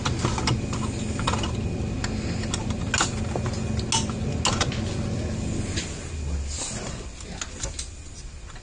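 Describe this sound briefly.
Small clicks and knocks of hands fitting a fence energizer's circuit board and transformer back into its plastic case.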